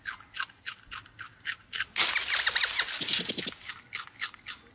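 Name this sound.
cat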